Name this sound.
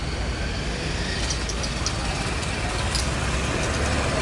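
aircraft engine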